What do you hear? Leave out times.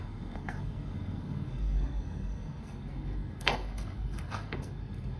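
Handling a small cardboard firecracker packet: scattered clicks and taps of fingers on card.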